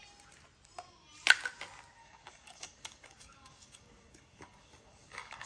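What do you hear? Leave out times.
Plastic bottles and caps clicking and knocking as they are handled over a wicker basket.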